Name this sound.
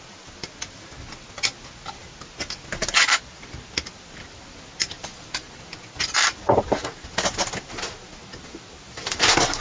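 side cutters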